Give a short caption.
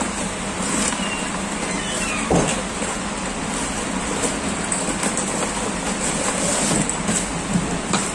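A foil-lined polyester thermal delivery bag being handled: the fabric and foil lining rustle and crinkle, with scattered knocks as stiff PP boards are fitted inside.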